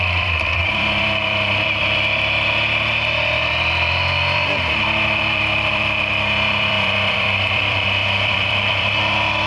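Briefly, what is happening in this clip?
Yamaha MT-09's three-cylinder engine running under way, its note rising and falling several times with short dips that fit gear changes, over a steady rush of wind and road noise.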